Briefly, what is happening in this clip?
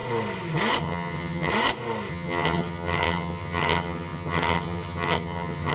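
BMW M5 F10's twin-turbo V8, breathing through a Meisterschaft aftermarket exhaust, revved while standing still.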